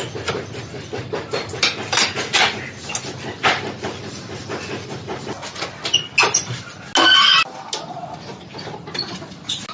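Pipe clamps being handled and adjusted on steel pipes against a wooden frame: a run of irregular clicks, knocks and short squeaks, with one louder metallic clank that rings briefly about seven seconds in.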